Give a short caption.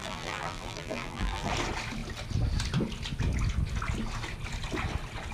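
Pugs wading in a shallow paddling pool, their paws and snouts splashing and sloshing the water in an irregular run of splashes.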